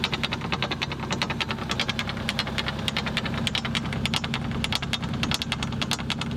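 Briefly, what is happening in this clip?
A machine's engine running steadily, with a fast, even knocking beat over a low hum.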